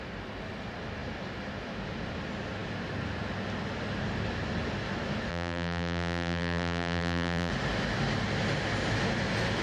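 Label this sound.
freight train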